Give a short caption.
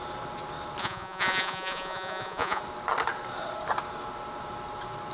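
Unboxing handling noises: irregular clicks, taps and plastic crinkling as a helmet chin-mount strap is pulled out of its card-and-plastic packaging.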